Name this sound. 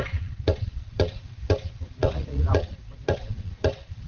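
wood striking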